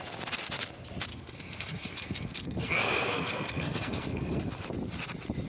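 Fabric rubbing and pressing against a phone's microphone: muffled rustling and irregular soft knocks of handling noise. About halfway through, a thin steady high tone comes in for about two seconds.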